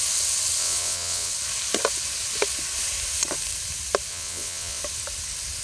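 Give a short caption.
Food sizzling loudly in a hot pot over a wood fire, with a metal spoon clinking and scraping as it is stirred.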